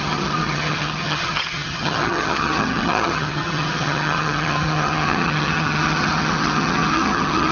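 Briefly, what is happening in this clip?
Sea-Doo GTI jet ski's engine running at speed, with rushing wind and water noise. The engine note holds steady.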